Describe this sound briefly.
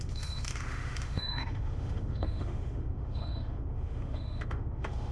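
Road train's engine running at idle, heard in the cab as a steady low rumble.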